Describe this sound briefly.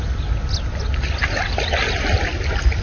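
Water splashing and trickling in small irregular bursts over a steady low rumble.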